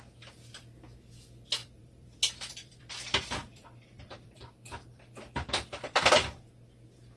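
Scattered light clicks and knocks of plastic and metal parts being handled and fitted inside a dialysis machine's open hydraulic section, with two louder rattling clusters about three and a half and six seconds in, over a low steady hum.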